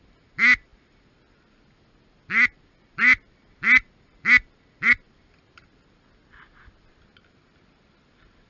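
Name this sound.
duck quack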